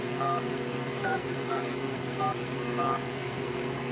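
iPhone 4 keypad touch tones as a phone number is typed in: six short beeps, each two tones sounding together, one per key press, at an uneven pace over about three seconds.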